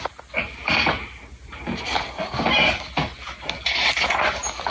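A hardcover picture book being handled and turned over: a few short rustles and light knocks of the paper and cover, about a second apart, over a faint steady hum.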